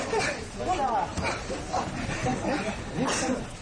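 Voices and shouts echoing around a judo hall, with a few sharp slaps and thuds of bare feet and bodies on the tatami during standing randori; the loudest slap comes a little over three seconds in.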